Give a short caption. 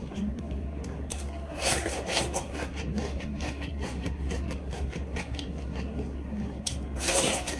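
Close-miked wet chewing and biting of grilled pork sausage (nem nướng), with many small mouth clicks and a few louder bites, over a steady low hum.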